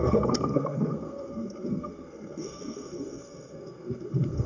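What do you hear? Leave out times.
Scuba diver breathing through a regulator underwater.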